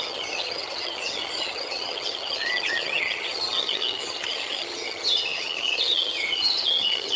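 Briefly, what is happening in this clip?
Outdoor ambience: a steady high-pitched insect drone with many birds chirping over it, in short rising and falling calls throughout.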